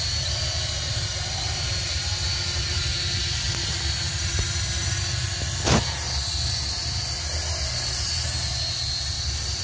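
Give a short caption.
Small toy quadcopter drone's motors and propellers whining steadily in flight, the high whine dipping in pitch now and then as it is steered, over a low rumble.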